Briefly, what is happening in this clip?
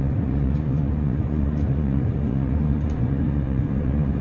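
Steady cabin noise of an Airbus A320 climbing out: a deep, even rumble from its two IAE V2500 turbofan engines and the airflow over the fuselage, heard from inside the cabin beside the wing.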